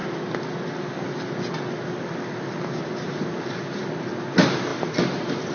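Someone climbing metal ladder rungs: faint scuffing and rustling over a steady low hum, with a sharp knock about four and a half seconds in and a smaller knock just after it.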